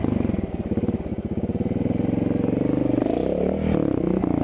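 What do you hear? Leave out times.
Trials motorcycle engine revving up and falling back over and over in short bursts of throttle as the bike climbs over rocks and dirt.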